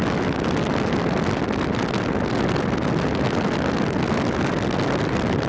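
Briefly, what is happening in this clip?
Steady rush of wind over the microphone mixed with the drone of a Honda Africa Twin parallel-twin motorcycle cruising at a constant speed.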